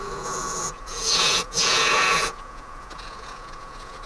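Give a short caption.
Wood lathe running with a steady hum while a turning tool makes short, intermittent scraping cuts into spinning green Japanese ornamental cherry.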